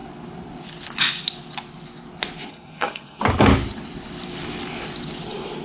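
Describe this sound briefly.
Scattered clicks, taps and knocks of hand tools and small parts being picked up and set down.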